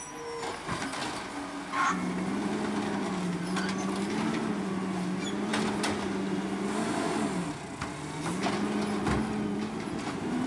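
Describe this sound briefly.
Natural-gas engine of an automated side-loader garbage truck revving up and falling back over and over as the truck moves along the street.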